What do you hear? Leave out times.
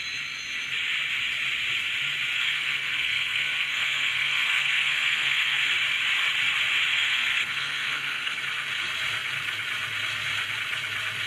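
Helicopter turbine-and-rotor running sound produced by an HO-scale DCC model UH-1H Huey.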